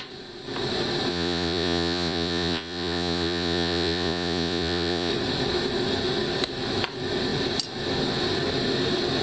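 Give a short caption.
A steady, loud mechanical drone, like a fan or motor running, that cuts out briefly a few times.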